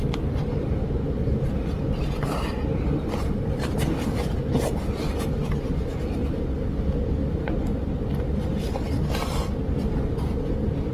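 Embroidery needle and floss drawn through cotton cloth while stitching lazy daisy petals: scattered soft scratchy swishes and ticks over a steady low hum.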